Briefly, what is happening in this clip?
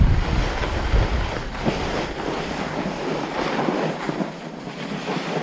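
Snowboard sliding and carving over firm snow.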